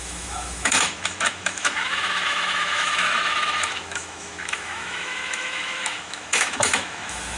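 The transport buttons of a Sansui dual cassette deck are pressed in turn, play and then stop, each press a sharp mechanical click. A faint hiss sounds between the presses.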